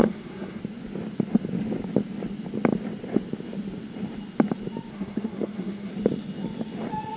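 Rattling and irregular knocks from a bicycle riding over an uneven street surface, picked up by a camera mounted on the bike, over a low rumble. Near the end a steady high tone with overtones starts up.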